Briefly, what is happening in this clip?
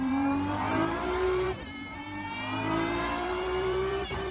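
Toyota Supra turbocharged 2JZ straight-six engines making full-throttle pulls on a chassis dyno, each rising in pitch.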